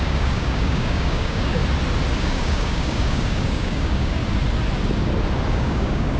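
Steady rushing of Niagara's Horseshoe Falls at close range: an even, deep wash of falling water and spray, with wind buffeting the microphone.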